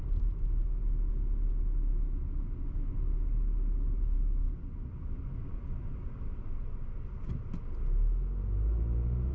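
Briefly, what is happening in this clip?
Car cabin sound of the engine and tyre rumble.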